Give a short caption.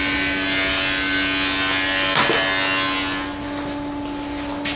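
Light clicks and rattles of fittings being unclipped from the top of a Renault Clio 1.4 petrol engine.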